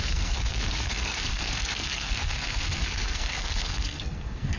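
Water spraying from a small battery-powered bait-bucket pump and splashing onto sand, a steady hiss that stops about four seconds in. Wind rumbles on the microphone underneath.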